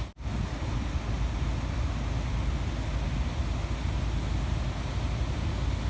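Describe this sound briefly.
Surf breaking and washing on a sandy beach under steady wind rumbling on the microphone.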